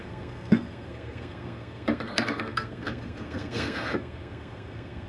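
Metal tube clicks and scrapes as a DSLR's T-adapter tube is slid down over a telescope's eyepiece extension tube and seated: a sharp knock about half a second in, then a cluster of small clicks and rattles and a brief scrape near the middle.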